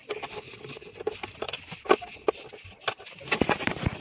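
Irregular light clicks, taps and scrapes of a screwdriver and hands working screws into a heater's plastic stand, thickest near the end.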